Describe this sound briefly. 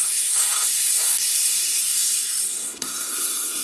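Angle grinder with a cutoff wheel cutting sheet steel and stainless pipe in several loud runs, with a quieter gap of handling clicks between them.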